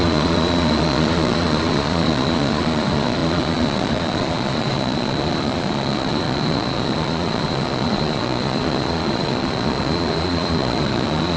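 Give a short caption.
Krantz industrial centrifuge running at spin speed: a steady whirring rush with a thin, constant high whine over it.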